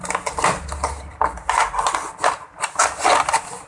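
A cardboard box being opened by hand and a clear plastic packaging tray slid out of it: irregular scraping, rustling and sharp clicks.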